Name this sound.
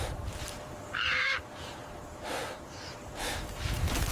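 crow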